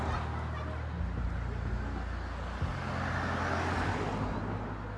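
City street traffic: cars driving past with a steady low hum under the noise of the road.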